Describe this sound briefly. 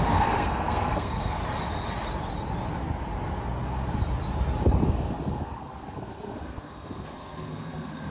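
Train sounds at a station platform.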